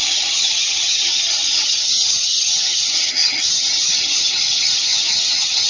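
Greater coucal nestlings hissing steadily with their beaks gaping open.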